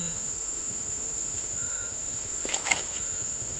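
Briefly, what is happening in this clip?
Rural outdoor ambience: a steady high-pitched insect buzz with scattered short bird chirps.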